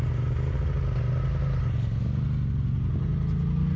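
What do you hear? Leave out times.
Side-by-side UTV engine working on a steep dirt hill climb.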